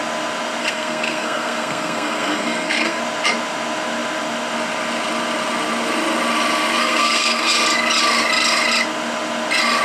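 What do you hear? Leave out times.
Wood lathe running with a hand-held turning tool cutting a small softwood spindle.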